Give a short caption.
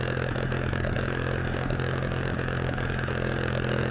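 Motorcycle engine running steadily at cruising speed.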